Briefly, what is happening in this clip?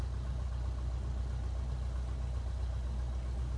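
Engine and propeller of a single-engine light aircraft running at low power while taxiing after landing, a steady low drone heard from inside the cockpit.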